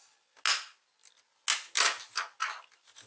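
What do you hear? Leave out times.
Irregular sharp clicks and short rattles of small screws being taken out of an HP 15 series laptop: screwdriver tip, loose screws and the plastic case knocking.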